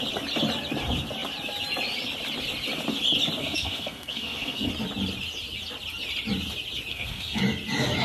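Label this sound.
chicks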